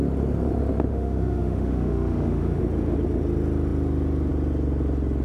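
Motorcycle engine running steadily while riding, its pitch easing slightly lower in the second half as the throttle comes off a little, over low road rumble.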